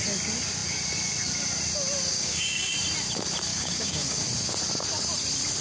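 Steady high chirring of insects in the background, with faint distant voices and a few sharp clicks in the second half.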